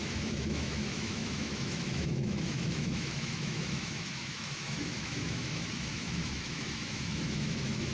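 Distant thunder rumbling low and long, swelling to its loudest about two seconds in, then fading back to a low roll.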